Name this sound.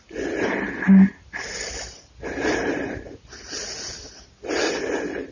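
breathing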